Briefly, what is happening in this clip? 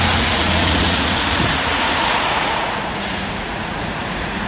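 Road traffic: cars driving past on a wet road.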